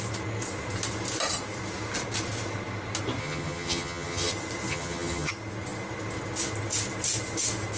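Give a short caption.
Boiled fava beans rattling in a stainless steel mesh colander as it is shaken to coat them with salt.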